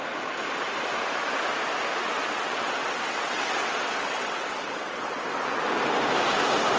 La Faute-sur-Mer, France - The sea
Recording of the sea during high tide, with shells rolling into the waves.
23 May 2018